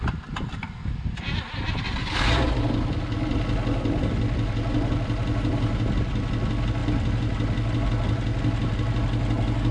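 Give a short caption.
1957 Chevy Bel Air's V8 being started.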